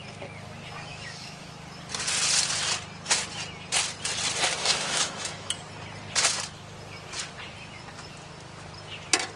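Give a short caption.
Metal tongs clacking and scraping against an electric deep fryer's wire basket while chicken pieces are loaded.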